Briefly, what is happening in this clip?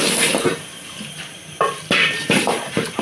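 Wooden cooking stick stirring food in an aluminium pot, with irregular scrapes and knocks of the stick against the pot.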